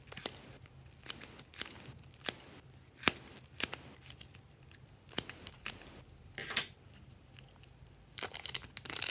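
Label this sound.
plastic bag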